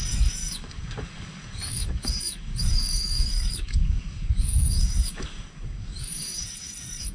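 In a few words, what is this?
predator call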